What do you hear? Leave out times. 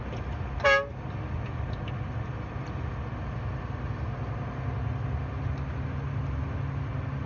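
Semi-trailer truck's diesel engine running steadily as it drives over a dirt road, heard from inside the cab.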